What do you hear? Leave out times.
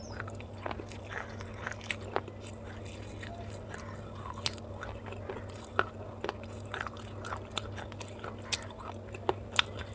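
Pieces of baked clay pot being bitten and chewed right at the microphone.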